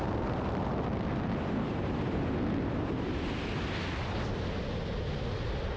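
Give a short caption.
Freefall wind blasting over an action camera's microphone.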